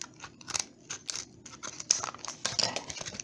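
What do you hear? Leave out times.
Scissors cutting open a microSD memory card's packaging: a string of irregular sharp snips and crackles.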